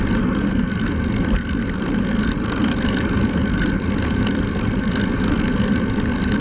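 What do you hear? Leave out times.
Steady wind rushing over a bike-mounted action camera's microphone while riding a road bike at speed, mixed with the hum of tyres on asphalt.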